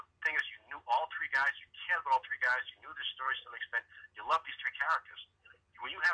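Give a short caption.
Speech only: a voice talking over a telephone line, thin and narrow-sounding, with short pauses between phrases and a faint steady hum underneath.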